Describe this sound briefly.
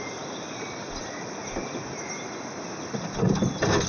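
Gill net being hauled by hand over the side of a canoe.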